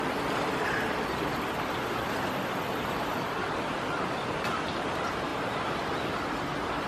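Steady rushing of shallow stream water running over rocks, with a faint click or two about four and a half seconds in.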